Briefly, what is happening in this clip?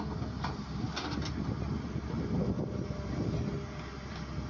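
Tata Hitachi hydraulic excavator's diesel engine running steadily while the machine digs and scoops loose soil with its bucket, with scattered short knocks and clanks.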